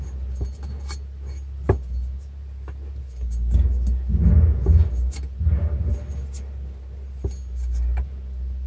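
Yamaha Wolverine CVT primary and secondary clutches and drive belt being turned slowly: soft rubbing and scraping, densest in a stretch in the middle, with a few sharp clicks.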